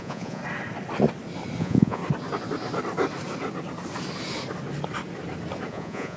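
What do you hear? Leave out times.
Bernese mountain dog puppy panting softly, with light rustling and small clicks.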